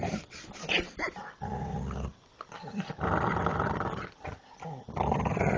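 A dog growling low and deep in repeated bouts of about a second each, with short breaks between them: a sustained warning growl.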